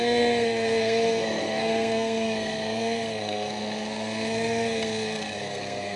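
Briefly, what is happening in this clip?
2008 Ski-Doo Summit XP snowmobile's two-stroke engine running hard through deep powder, its pitch rising and falling with the throttle.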